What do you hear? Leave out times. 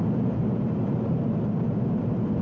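Cabin noise of a Pilatus PC-12 in flight: its single Pratt & Whitney PT6A turboprop engine, propeller and airflow make a steady low drone that does not change.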